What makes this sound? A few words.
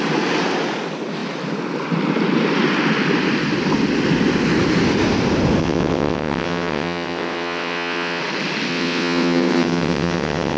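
waves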